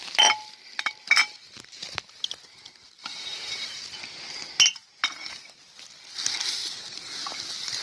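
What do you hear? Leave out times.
Small glass bottles clinking against one another in repeated short clinks, over rustling and snapping of moss, dry twigs and undergrowth.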